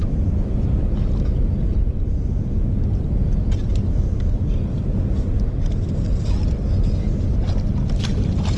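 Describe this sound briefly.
Steady low rumble of wind buffeting the microphone on an open beach, with short scrapes and clicks now and then.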